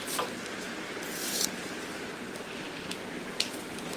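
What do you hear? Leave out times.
Hands handling a glued leaf on a sheet of paper: light rustles and a few sharp clicks.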